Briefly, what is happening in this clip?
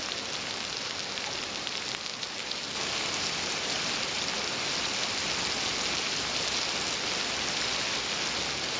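Pork belly and enoki mushrooms sizzling on a hot griddle pan over a gas burner.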